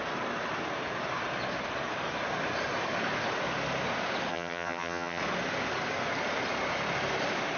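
Long-tail canal boat's engine running as the boat turns and comes alongside, growing a little louder as it nears.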